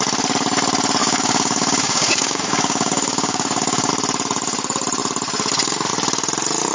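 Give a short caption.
Honda ATC 200 shaft-drive three-wheeler's single-cylinder four-stroke engine running under load while the machine is stuck in a waterhole.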